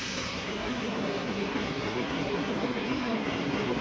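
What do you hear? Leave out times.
Madrid Metro Serie 2000A electric train pulling out of the station.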